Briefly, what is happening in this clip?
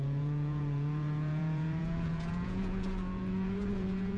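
Honda Civic EG4's four-cylinder engine running hard under load, heard from inside the cabin. The engine note climbs slowly.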